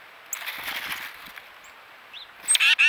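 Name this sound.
nuthatch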